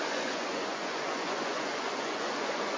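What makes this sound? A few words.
stream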